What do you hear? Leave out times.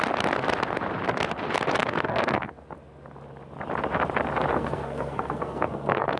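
Wind buffeting the microphone over boat engines running.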